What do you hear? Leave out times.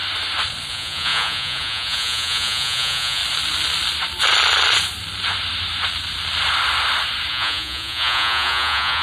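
Atlanfa portable world-band radio's speaker hissing with static, not tuned to any station. Several much louder bursts of rushing noise come and go.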